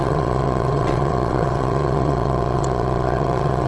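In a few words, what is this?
electric motor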